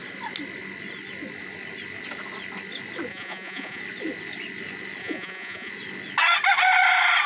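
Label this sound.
rooster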